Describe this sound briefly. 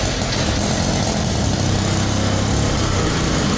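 Auto rickshaw's small single-cylinder engine running steadily with a fast, even putter.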